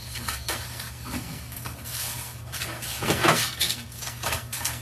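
Wiring harness and plastic connectors being handled: scattered light clicks and rustling, over a steady low hum.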